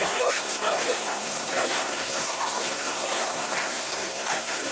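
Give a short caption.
Ramen noodle buns and a cheese-topped beef patty sizzling steadily in oil on a flat-top griddle, with scattered crackles.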